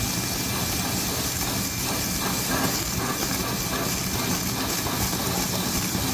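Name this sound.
air blow gun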